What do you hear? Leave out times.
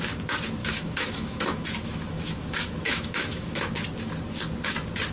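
Tarot deck being shuffled overhand by hand.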